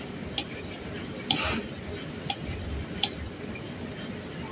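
Computer mouse clicking: four sharp single clicks about a second apart in near silence, the second followed by a brief faint rustle.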